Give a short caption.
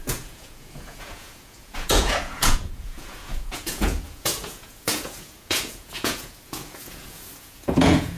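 Scattered knocks and thumps as people move about a kitchen, with quieter clicks between them.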